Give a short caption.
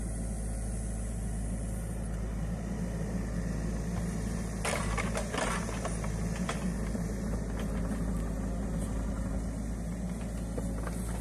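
New Holland Kobelco E50.2 mini excavator's diesel engine running steadily while the machine digs.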